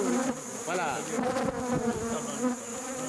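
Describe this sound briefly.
Many honeybees buzzing close around the microphone, agitated by the harvest of their traditional grass-wrapped basket hive. The buzzes overlap, each one rising and falling in pitch as a bee flies past.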